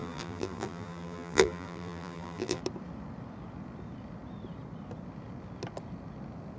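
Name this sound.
outdoor ambience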